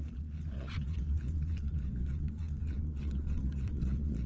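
Wind rumbling on the microphone, with a rapid, irregular patter of small waves clicking and lapping against a kayak hull.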